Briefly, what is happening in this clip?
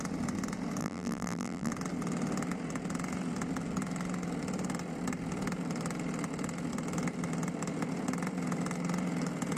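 Small gasoline model-aircraft engine on a model boat, running steadily with a fast, rapid firing.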